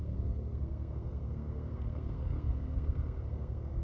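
An engine running steadily, giving a low, even hum with no change in pitch.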